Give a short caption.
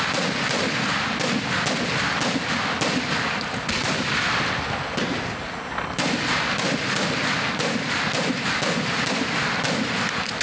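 Aerial firework shells bursting in rapid succession.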